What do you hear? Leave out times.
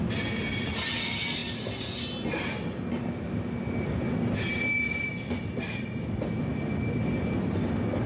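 Express train's passenger coaches rolling past on the track.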